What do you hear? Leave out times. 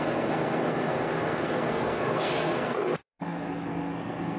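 New York City subway train standing in the station, its equipment humming steadily.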